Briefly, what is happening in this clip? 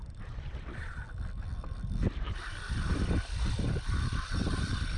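Fishing reel being wound in.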